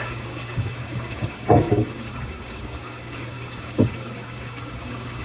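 A few sharp knocks and clinks, the loudest cluster about one and a half seconds in and a last one a little past four seconds, over a steady low hum.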